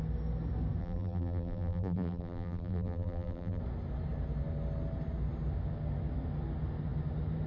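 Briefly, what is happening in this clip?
Running noise heard inside a JR West 207 series motor car with a Mitsubishi IGBT VVVF inverter.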